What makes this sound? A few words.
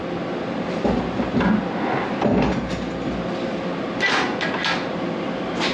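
ATV transmission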